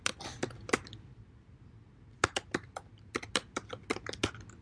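Typing on a computer keyboard: a quick run of key clicks in the first second, a pause of over a second, then another run of keystrokes.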